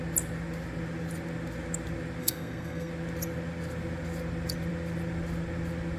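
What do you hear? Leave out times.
A spoke nipple being screwed by hand onto a new spoke in a dirt bike wheel.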